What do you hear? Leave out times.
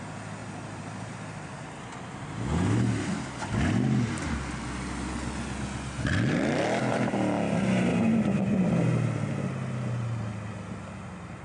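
Ford Crown Victoria's V8 through a loud exhaust.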